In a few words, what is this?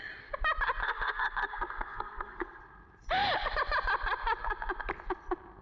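laughter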